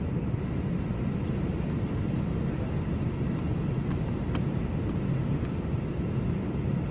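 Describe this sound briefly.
Steady low cabin noise of an Airbus A319 in flight: engine and airflow noise filling the cabin, with a few faint clicks.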